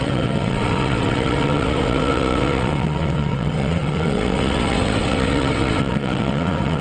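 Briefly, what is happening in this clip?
Single-cylinder four-stroke engine of a Honda CRF trail bike running under way, its pitch rising and falling as the throttle is opened and closed. Late on, one sharp click.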